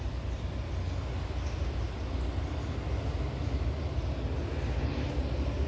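Steady deep rumble from a Volkswagen Golf, heaviest in the low bass, with no clear tune or beat.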